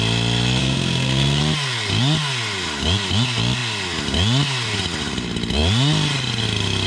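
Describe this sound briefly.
Large chainsaw running.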